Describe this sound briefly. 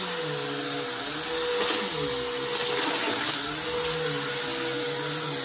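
Upright bagless vacuum cleaner running on carpet and sucking up bottle caps, buttons, coins and rice, which rattle and crunch loudly as they are drawn into the machine. The motor's pitch wavers as the load changes, with frequent sharp clicks of hard objects hitting inside.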